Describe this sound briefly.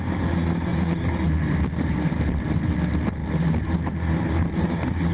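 Engine of a 4.2-litre displacement-class racing powerboat running hard at race speed, a loud steady drone whose pitch dips briefly and recovers a few times.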